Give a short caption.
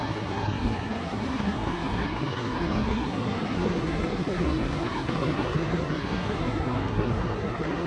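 White water rushing over a rock ledge in a river rapid close by, a steady, unbroken rush of water.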